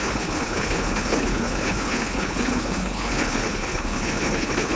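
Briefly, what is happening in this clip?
Electric mini food chopper running, its blade whizzing chopped peppers into a paste.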